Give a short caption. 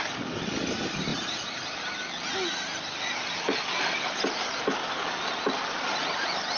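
Radio-controlled short-course race trucks' motors whining high, the pitch rising and falling with throttle as they race over a dirt track.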